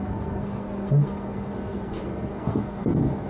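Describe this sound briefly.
A few small clicks and knocks of a plastic Hatchimals CollEGGtibles toy egg being handled and worked open, over a steady low hum.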